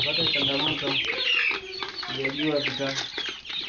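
Flock of Kuroiler chickens clucking, with many short high calls overlapping.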